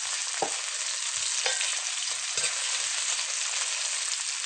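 Sliced onions sizzling in hot oil in an aluminium karahi, with a steady hiss. A metal spatula stirs them, scraping and tapping against the pan every second or so.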